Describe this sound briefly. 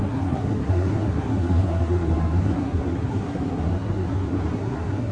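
Steady low drone of a car cabin on the move: engine and tyre-on-road noise with no sudden events.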